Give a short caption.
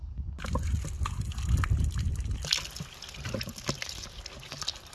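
Water running from an outdoor tap, splashing and trickling onto a pumpkin in a concrete basin as it is washed.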